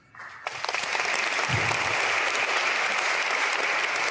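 Audience applauding in a large hall, building up within the first second and then holding steady and loud.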